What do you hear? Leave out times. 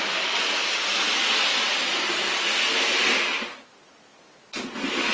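Rivarossi HO-scale model of a Norfolk & Western Y6b 2-8-8-2 locomotive running on sectional track.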